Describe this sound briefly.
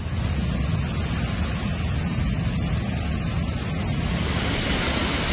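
Steady rushing noise of a heavy rainstorm.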